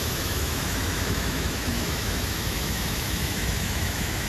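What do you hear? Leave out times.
Steady, even rushing noise, heaviest in a low rumble, holding the same level throughout.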